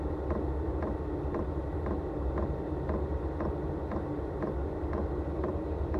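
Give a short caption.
Chinese diesel heater running during start-up: its fan and burner give a steady hum and whine.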